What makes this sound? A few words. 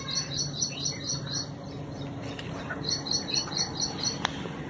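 cricket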